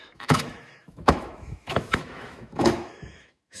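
Plastic side panel of a 2017 Polaris RMK Pro snowmobile being unlatched and pulled off, a series of sharp plastic knocks and clunks spread over a few seconds.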